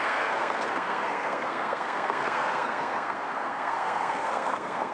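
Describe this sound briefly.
Steady road-traffic noise of tyres and engines.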